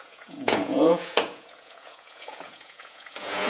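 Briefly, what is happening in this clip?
Pot of broccoli soup simmering with a steady hiss.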